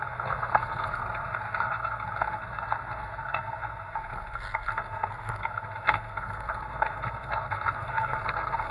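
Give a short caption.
Side-by-side off-road vehicle's engine running steadily as it drives over a dirt and rocky trail, with a few brief knocks and rattles.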